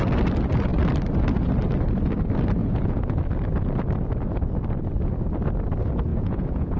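Rumble of a departing Kita-Osaka Kyuko 9000 series subway train carrying on steadily into the tunnel just after its tail has passed, with the rush of air it leaves behind buffeting the microphone.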